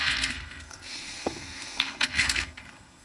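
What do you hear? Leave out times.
Small diecast toy cars handled on a wooden tabletop.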